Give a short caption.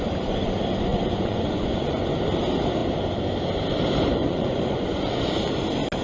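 Rough surf breaking and washing over a rock ledge, with wind buffeting the microphone.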